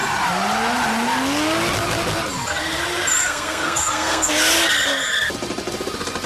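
Cars drifting in donuts: the engine revs climb over the first couple of seconds and are then held high and wavering while the tyres squeal.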